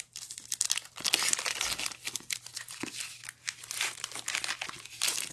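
Plastic mailer bag being slit and picked open with a folding knife: the plastic crinkles and tears in many short, irregular crackles.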